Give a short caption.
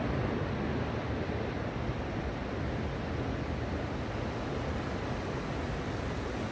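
Ocean surf breaking on a sandy beach: a steady, even rush of waves with no distinct individual crashes.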